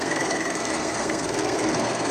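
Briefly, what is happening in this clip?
Small chaff cutter running steadily, its rotating blades chopping green fodder as it is fed in. The machine noise is loud and unbroken.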